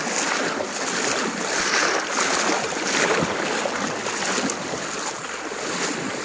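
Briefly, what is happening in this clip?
River water flowing fast over a shallow bed, a steady rushing of moving water close to the surface.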